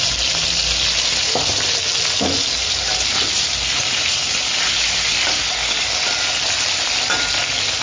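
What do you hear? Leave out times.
Potato chunks sizzling as they fry in hot oil in a metal kadai, with a metal spatula scraping and knocking against the pan a few times as they are stirred.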